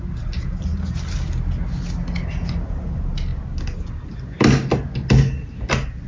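Handheld stapler pressed shut twice in quick succession, two sharp clacks a little over half a second apart, stapling cut paper sheets onto a ribbon; soft paper-handling clicks and rustles before them.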